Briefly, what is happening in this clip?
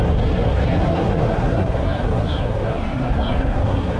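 Motorcycle engine running steadily under way, with low wind rumble on the microphone.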